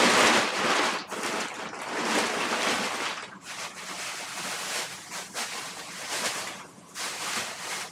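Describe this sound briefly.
Crumpled brown kraft packing paper rustling and crinkling as it is pulled out of a cardboard box by hand, with a plastic bag rustling.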